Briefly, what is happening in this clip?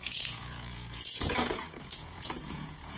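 Beyblade Burst spinning tops whirring in a plastic stadium and clashing several times.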